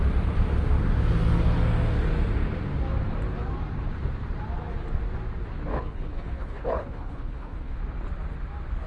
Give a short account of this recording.
Near the fishing port, Fireworks and firecrackers, Traffic sound